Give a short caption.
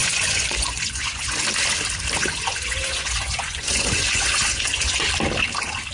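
Water poured from a plastic scoop over a monkey's fur, splashing and trickling down into a plastic tub and onto the ground, scoopful after scoopful.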